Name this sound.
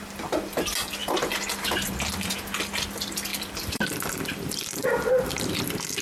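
pouring water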